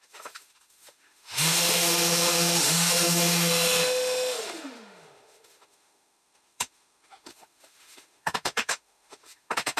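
A small electric motor runs for about two and a half seconds with a steady hum, then shuts off and winds down with falling pitch. Near the end come quick clusters of hammer taps on wood as a glued drawer joint that is too tight is driven home.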